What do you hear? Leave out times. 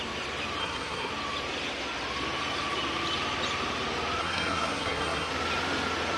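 Kawasaki Ninja 400 parallel-twin engine running at low speed in traffic.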